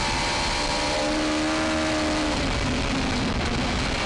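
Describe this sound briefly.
Suzuki GSX-R1000 K3 inline-four engine at racing speed, heard from the bike itself with wind rushing over the camera.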